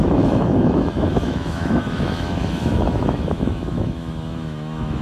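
Small motor running, rough and noisy at first, then settling about four seconds in into a steady, slightly wavering hum.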